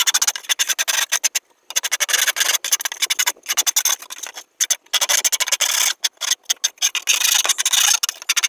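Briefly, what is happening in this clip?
A flat wooden stick rubbed rapidly back and forth along the cut edge of a plastic dish-soap bottle to smooth it, making quick rasping strokes.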